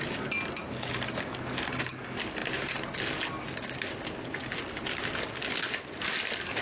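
Plastic bag of frozen mixed berries crinkling as it is handled and shaken out, with frozen berries rattling down into a glass of yogurt: a dense run of crackles and clicks.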